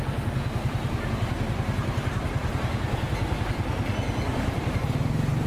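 A motorcycle engine running close by over general street-market noise, getting louder near the end.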